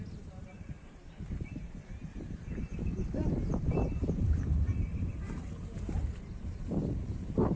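Outdoor field recording of a low, steady rumble with people's voices in the background; it gets louder for a couple of seconds near the middle and again near the end.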